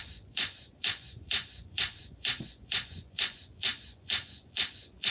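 A steady beat of sharp, snap-like clicks, about two a second, each with a short ringing tail.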